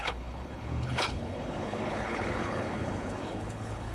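A motor vehicle's engine rumbles steadily, swelling about a second in and easing slightly near the end. A single sharp metal click comes about a second in.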